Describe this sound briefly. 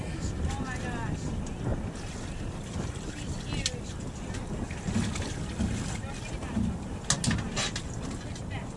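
Wind buffeting the microphone in irregular gusts, over water lapping against the hull of a small drifting fishing boat.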